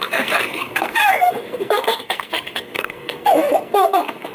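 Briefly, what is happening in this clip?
Young children's voices squealing and giggling in short, high-pitched bursts, with a few sharp clicks from plastic baby toys.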